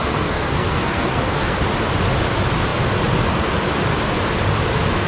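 Steady rush of flowing water, an even hiss with no break or change.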